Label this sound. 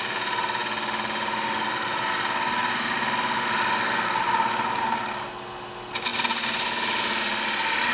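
wood lathe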